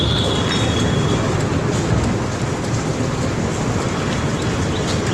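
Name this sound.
bird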